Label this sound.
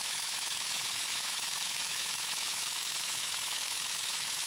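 impact wrench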